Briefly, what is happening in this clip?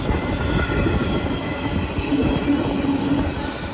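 Freight train of double-stack intermodal well cars, mostly empty, rolling past with a steady rumble and clatter of wheels over the rails. Steady squealing tones ride on top of it.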